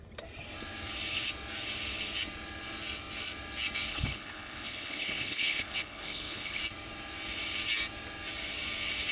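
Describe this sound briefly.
Wood lathe running with a steady hum while sandpaper is held to the spinning blank.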